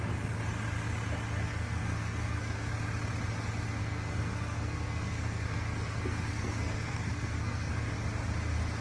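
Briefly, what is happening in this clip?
Komatsu PC350 hydraulic excavator's diesel engine running steadily under digging load, with short bursts of knocking and scraping as the steel bucket works through broken rock.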